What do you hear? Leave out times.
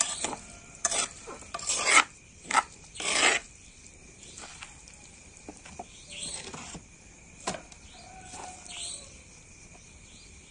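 Stone pestle grinding and crushing corn kernels in a stone mortar (cobek): irregular rasping, scraping strokes in clusters.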